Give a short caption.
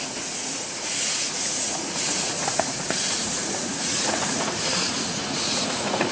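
Miniature ride-on live steam locomotives running, steam hissing.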